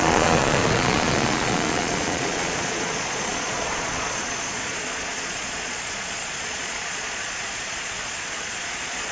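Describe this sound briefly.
Water pouring over a series of low stepped weirs in a small river, a steady rushing.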